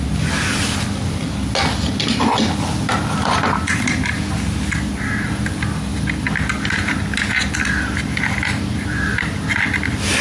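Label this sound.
toy train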